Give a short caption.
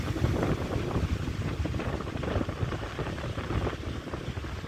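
SRT Red Line electric multiple-unit train creeping in toward the platform through the points.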